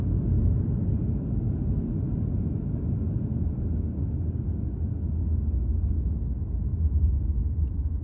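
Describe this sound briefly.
Inside an airliner's cabin during the landing rollout: a loud, low rumble of jet engines and wheels on the runway that slowly fades as the aircraft slows.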